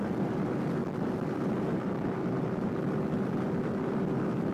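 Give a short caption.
Motorcycle engine accelerating through the gears.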